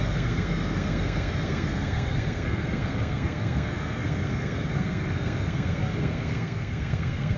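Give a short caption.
Truck-mounted boom crane's engine running steadily while it lifts a cut section of maple on the hook.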